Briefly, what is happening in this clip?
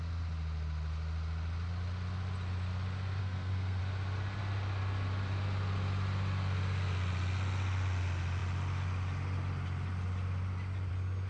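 Big Ford tractor's diesel engine running hard under load as it pulls a plow past at close range.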